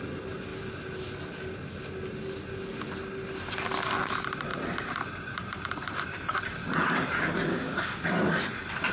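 Olde English Bulldogge puppies play-fighting: from about three and a half seconds in, a run of quick clicks and scuffles, then puppy growls and yelps for the next few seconds.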